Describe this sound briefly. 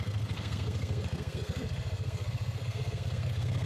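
Auto-rickshaw engine running steadily under way, heard from inside the cabin with road noise.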